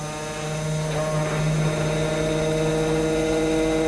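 Electric motor of a hydraulic filter pump running with a steady hum, pumping hydraulic oil out of the tank. The hum grows slightly louder about a second in.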